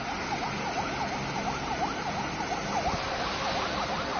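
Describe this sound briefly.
An emergency-vehicle siren in a rapid yelp.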